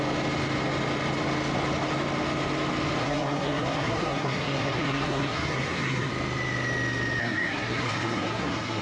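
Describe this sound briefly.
Royal Enfield Interceptor 650's parallel-twin engine running steadily under way, over a constant rush of road and wind noise.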